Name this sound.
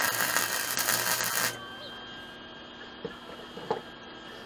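MIG welder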